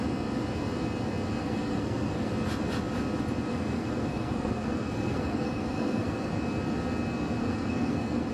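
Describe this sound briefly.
Cabin noise of an Airbus A321-200 climbing out after takeoff: the jet engines at climb power and the rush of air make a steady, even roar with a constant multi-tone hum running through it, heard from inside the cabin.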